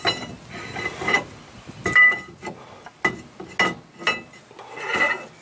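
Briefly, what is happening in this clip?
A new steel Dutchman C-clip axle shaft clinking and knocking as it is slid by hand into a Ford 7.5-inch rear axle housing.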